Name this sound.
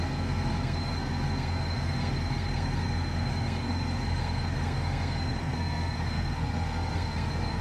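truck engine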